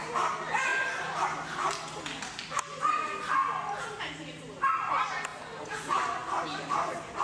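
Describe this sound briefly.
Dog barking and yipping in repeated short bursts, over people talking and a steady low hum.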